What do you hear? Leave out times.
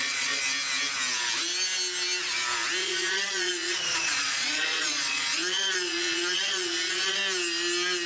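Rubbing and handling noises with a few sharp clicks.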